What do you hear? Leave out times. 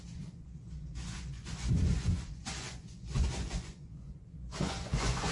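Plastic-wrapped toilet paper rolls rustling as they are lifted out of a cardboard box and set on wire closet shelves, with a few soft thumps as rolls and the box are handled.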